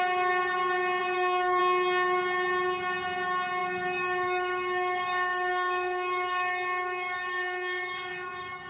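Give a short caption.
Indian Railways WAP-4 electric locomotive running light, its rumble and rush growing louder as it nears and passes.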